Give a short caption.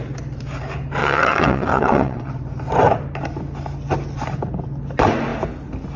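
Parts of a black dumbbell rack being handled and fitted together on a tiled floor.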